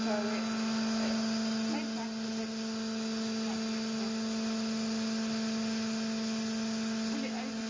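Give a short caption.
Electric motor and hydraulic pump of a 1998 Boy 22 D injection moulding machine running steadily, a constant hum with a whine above it.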